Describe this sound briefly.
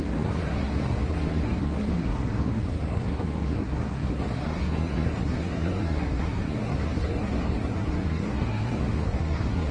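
Steady drone of a Cessna 172's piston engine and propeller, heard from a wing-mounted camera with wind rushing over the microphone.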